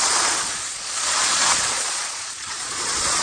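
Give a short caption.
Skis turning down a snow slope.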